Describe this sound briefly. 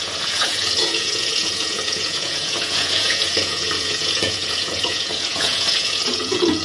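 Pabda fish pieces frying in hot mustard oil in a kadai.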